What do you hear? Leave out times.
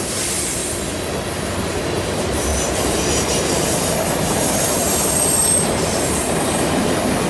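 Freight cars (tank cars and boxcars) rolling past at close range: a steady rumble of steel wheels on rail, with thin, high-pitched wheel squeal coming and going as the cars take the curve.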